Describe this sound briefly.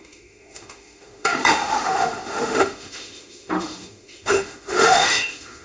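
Aluminium plate-lid and metal vessels clattering and scraping as they are handled over a clay pot.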